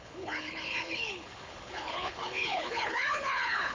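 High-pitched voices calling out in drawn-out, rising and falling cries, over the steady rush of a small creek running past.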